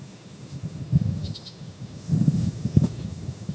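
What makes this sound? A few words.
digging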